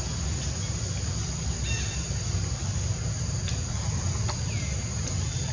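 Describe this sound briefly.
Outdoor forest ambience: a steady low rumble under faint steady high tones, with a few short bird chirps and a click.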